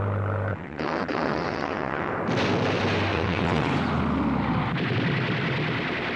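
Battle sounds: gunfire and explosions over a steady low engine drone, breaking off briefly about half a second in before resuming.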